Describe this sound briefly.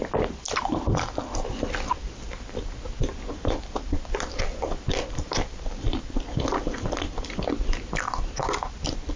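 Close-miked eating: a person biting and chewing dessert, with many short crunches throughout.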